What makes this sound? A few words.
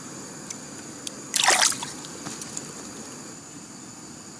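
water splash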